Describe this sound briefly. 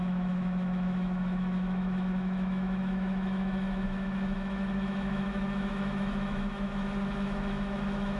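Motorcycle engine running at a steady cruising speed.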